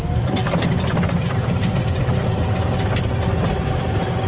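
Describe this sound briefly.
Caterpillar 236D skid steer loader's diesel engine running hard as the machine drives and works its bucket.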